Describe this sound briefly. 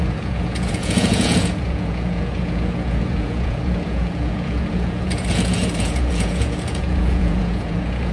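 Juki industrial sewing machine running steadily, its motor humming and needle stitching rapidly, as a collar is sewn onto a garment's neckline. A few brief hissing sounds lie over it.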